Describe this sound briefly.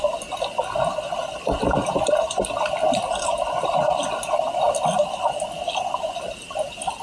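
Muffled underwater ambience.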